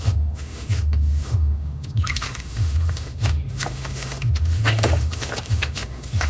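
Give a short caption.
Hands kneading and squeezing wet corn masa for tamales: a wet squishing with irregular dull thuds as the soft dough is pressed down and worked against the table.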